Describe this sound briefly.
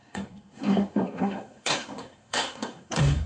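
Scattered short knocks and clinks of kitchen utensils against a steel kadai, separated by quiet gaps.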